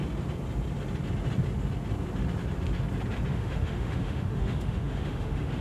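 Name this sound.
car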